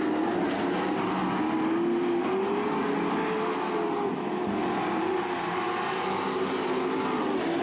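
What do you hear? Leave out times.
A pack of dirt-track stock trucks racing at full throttle, several engines sounding together, their notes climbing and dipping in pitch as they accelerate and back off through the turns.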